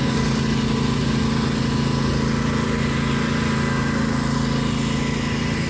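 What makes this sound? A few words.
lawn mower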